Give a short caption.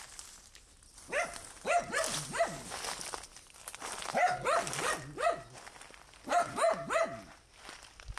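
A dog barking in three runs of several short barks each.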